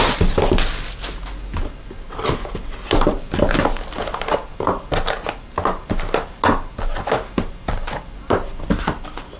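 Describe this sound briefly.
Plastic shrink wrap being torn and crinkled off a 2019 Bowman Sterling baseball card box and its mini-boxes.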